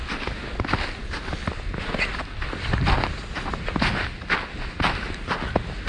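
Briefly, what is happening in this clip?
Footsteps crunching through fresh snow at a walking pace.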